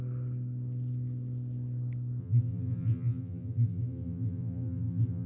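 A steady low-pitched hum with a few overtones, like a motor or pump running, getting slightly louder about halfway through, with a few faint clicks over it.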